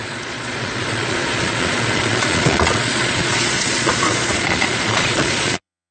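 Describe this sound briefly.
Onion masala sizzling in oil in a steel pan, with a few sharp clinks of a spoon against the pan as halved boiled eggs are added.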